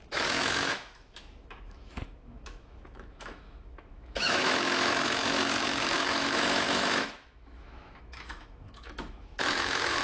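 Cordless impact driver with a socket running on a bolt in three bursts: a short one, a long one of about three seconds, and another short one near the end.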